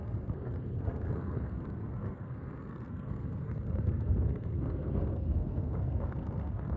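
Wind buffeting the microphone of a phone on a moving motorbike: a loud, gusting low rumble.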